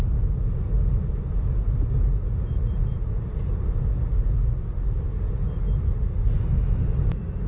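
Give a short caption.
Cabin noise of a 2018 Mitsubishi Pajero Sport 4x4 cruising at highway speed. The tyres, the wind and the 2.4-litre turbodiesel blend into a steady low rumble.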